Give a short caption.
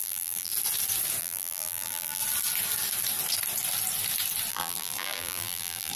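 Chopped shallots sizzling in hot sesame oil with mustard seeds in a kadai, a steady frying hiss.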